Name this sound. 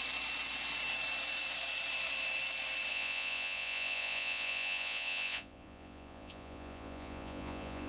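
cordless drill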